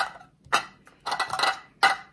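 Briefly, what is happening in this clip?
Hard translucent plastic stacking cups clattering and clicking as they are quickly set down and stacked into pyramids.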